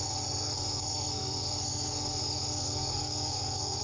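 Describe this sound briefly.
Compressor nebulizer running, a steady hum with a high hiss that does not change, as it turns liquid medication into a mist through a face mask.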